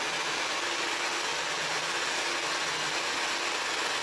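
Steady hissing radio static from a PSB-7 spirit box sweeping through radio stations, with faint brief snatches of tone in the noise.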